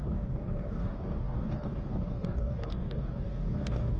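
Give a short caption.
Steady wind rumble on the microphone of a camera mounted on a road bike riding at race speed in a group, with a few scattered sharp clicks.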